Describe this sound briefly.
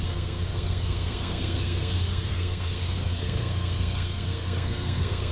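Automotive paint spray gun hissing steadily as compressed air atomizes a basecoat onto a car body, over the steady low hum of the spray booth's fans.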